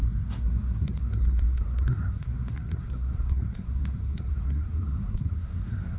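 iPad time-picker wheel ticking as a finger scrolls the alarm minutes: about twenty quick, high clicks, one per minute step, close together at first and then spreading out as the wheel slows. A steady low hum runs underneath.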